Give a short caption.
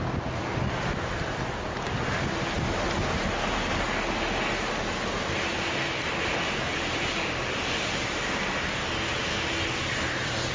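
Wind buffeting the microphone, with the faint steady hum of a miniature railway's small diesel locomotive running underneath.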